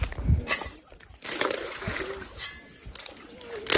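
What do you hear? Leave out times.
Clumps of cow dung thrown off a shovel splashing into shallow pond water, a few separate splashes, with brief voices in the background.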